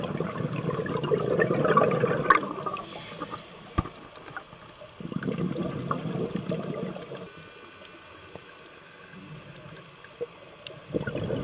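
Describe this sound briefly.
Scuba diver breathing through a regulator underwater.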